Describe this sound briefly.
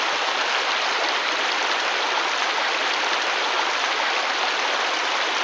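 Glacial meltwater mountain stream running with a steady, unchanging rush of water.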